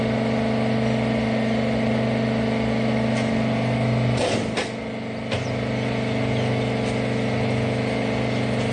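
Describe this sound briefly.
Rag baler machine running with a steady mechanical hum.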